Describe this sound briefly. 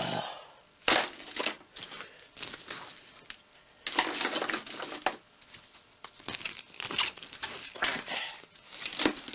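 Handling noise: irregular rustling and crinkling as things are moved about, with a few sharp knocks.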